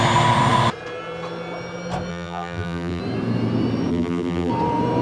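Mi-2 helicopter's twin turboshaft engines running with the rotor turning: loud outside for about a second, then it drops abruptly to a quieter, muffled run heard from inside the cabin, with a whine rising in pitch near the end.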